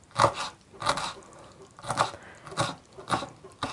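Kitchen knife chopping fresh dill on a wooden cutting board: six chops at an uneven pace, roughly one every half-second to second.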